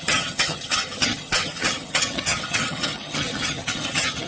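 Bullock-drawn mulch-laying implement moving along a bed: irregular clicking and rustling, about three clicks a second, from the bullocks walking and the implement laying plastic mulch sheet.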